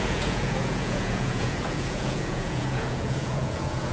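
Steady rushing noise with a low hum from the ventilation of a döner kitchen, under faint background chatter.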